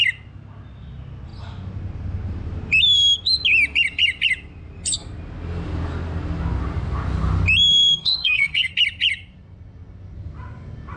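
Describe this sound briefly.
Orange-headed thrush singing.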